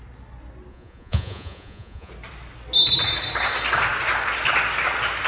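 A single sharp thump about a second in, then a short, high whistle blast, typical of a referee's whistle, about two and a half seconds in. Right after it, loud, continuous crowd noise with voices and clapping.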